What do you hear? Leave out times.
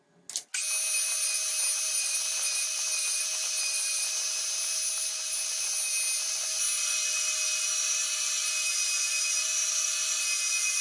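A few light clicks as the lathe's tool post is handled.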